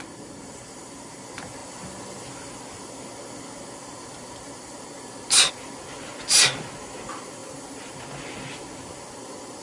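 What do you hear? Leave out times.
Steady low hiss of recording noise with a few faint clicks, broken by three short, loud hissing bursts.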